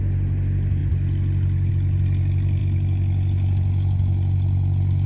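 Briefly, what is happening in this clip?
Single-engine propeller plane's piston engine at takeoff power, a steady low drone as it rolls down the runway and climbs away.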